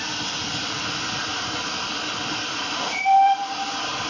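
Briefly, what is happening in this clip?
GWR steam railmotor No.93 venting steam in a loud, steady hiss.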